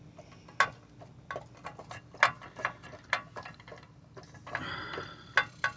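Irregular light clicks and taps of the float-valve fittings being handled and tightened by hand, with a brief scrape about four and a half seconds in.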